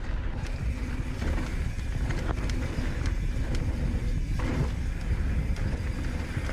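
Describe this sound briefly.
Polygon Square One mountain bike ridden fast down a rough dirt and gravel trail: tyres rolling over dirt and rock with frequent clicks and clacks from the bike, under heavy wind rumble on the camera microphone.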